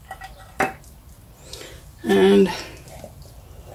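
Plastic paint cup and scraper being handled on a table: a few light clicks, then a sharper knock about a second in. A woman's short hum, just past the middle, is the loudest sound.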